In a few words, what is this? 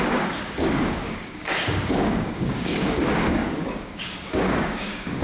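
thuds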